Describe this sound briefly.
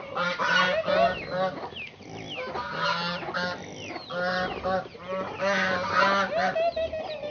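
A flock of poultry calling.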